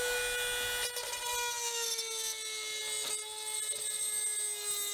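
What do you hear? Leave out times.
Dremel rotary tool running at high speed with a steady high-pitched whine as it cuts away plastic grille mesh.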